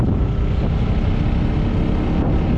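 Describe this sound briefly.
Motorcycle engine running while riding, its pitch slowly rising and falling with speed, under steady wind rush on the microphone.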